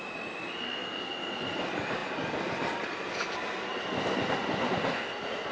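R160 Siemens subway train leaving the station and gathering speed past the platform: a steady rumble of wheels on rail that grows louder, with a thin high whine that steps up in pitch about half a second in.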